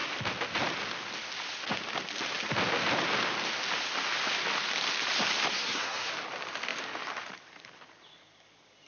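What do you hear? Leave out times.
A felled tree going over.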